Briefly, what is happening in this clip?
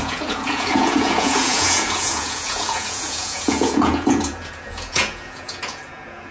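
Handheld bidet sprayer jetting water into a toilet bowl.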